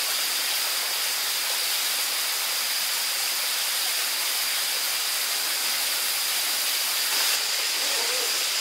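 Steady outdoor background hiss with a faint, steady high tone over it. A short hooting animal call comes right at the end.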